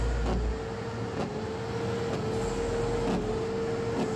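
A truck's horn held on one long steady note over a loud din of engines and crowd, with deep low booms near the start and again past halfway.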